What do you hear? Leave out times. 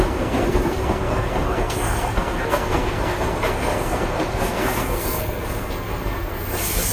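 Onboard running sound of a Fujikyu 6000-series electric train, a converted ex-JR 205-series EMU: a steady rumble of wheels on rail at speed, with a few knocks from rail joints.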